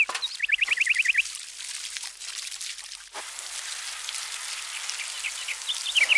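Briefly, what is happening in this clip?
Songbirds singing.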